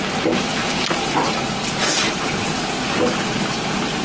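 Hot oil sizzling steadily as a masa quesadilla deep-fries in a pan, with about six short clicks and knocks from handling at the counter.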